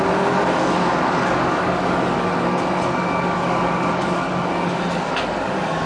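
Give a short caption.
Bogdan trolleybus on the move, heard from inside: the electric drive's whine of steady and slowly gliding tones over tyre and road noise.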